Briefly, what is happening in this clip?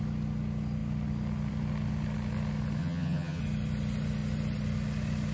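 Large multirotor agricultural drone flying over the field, its propellers giving a steady low hum.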